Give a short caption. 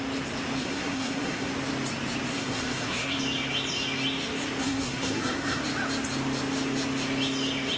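Pileated woodpecker nestling begging calls at the nest hole.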